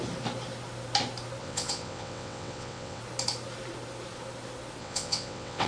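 A handful of faint, sharp clicks at irregular intervals while a mid-2011 iMac is being shut down by hand, over a low steady hum.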